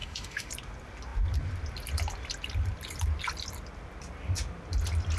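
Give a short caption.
Hands washing vegetables in a stainless steel bowl of water: irregular splashes and drips as pieces are swished and lifted out, with occasional low knocks against the bowl.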